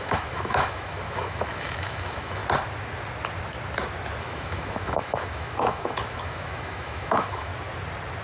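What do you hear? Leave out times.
Plastic slime containers and lids being handled and packed: about ten short, sharp clicks and knocks spread out.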